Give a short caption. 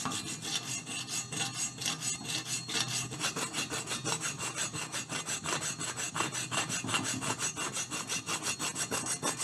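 Hand file rasping back and forth in quick, even strokes across a TIG-welded aluminum cooling fin on a Triumph Tiger Cub cylinder head, working the weld build-up down to shape.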